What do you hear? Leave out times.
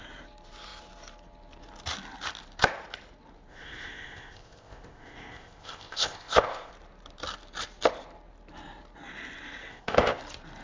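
Red cabbage being cut with a kitchen knife on a wooden cutting board: irregular sharp knocks of the blade hitting the board, about a dozen, with softer crunching of the leaves between them.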